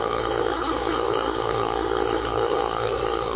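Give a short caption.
The air compressor built into a JFEGWO 6000A jump starter, running steadily with a constant motor hum as it inflates a car tire toward a set 33.5 psi.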